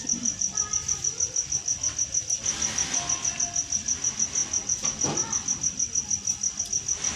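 A cricket chirping: one high note pulsed in a rapid, even rhythm, several pulses a second, without a break.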